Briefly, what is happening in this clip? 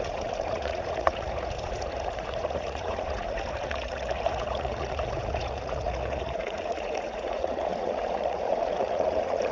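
Shallow river running over rocks: a steady, even rush of water, with a couple of sharp clicks along the way.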